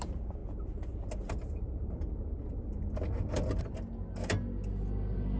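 Car cabin with a low steady hum under a run of clicks and knocks as the car's controls are worked: the AC switched off, the gear selector put into park, the windows wound up and the doors unlocked. The sharpest click comes about four and a half seconds in.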